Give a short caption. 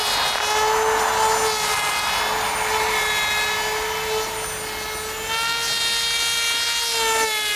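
Electric motor and propeller of a Hacker SkyCarver RC flying wing under power.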